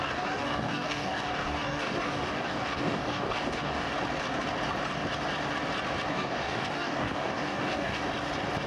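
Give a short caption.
Moving passenger train heard from aboard as it picks up speed: a steady rumble and clatter of wheels on the track with a constant low hum.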